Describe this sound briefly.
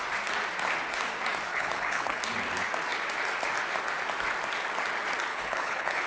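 Room full of people applauding.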